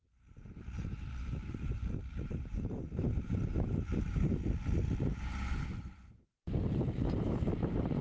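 John Deere 2850 tractor's diesel engine running under load as it pulls an offset disc harrow through a field, a steady uneven rumble. It fades in about half a second in, breaks off for an instant about two-thirds of the way through, and comes back louder.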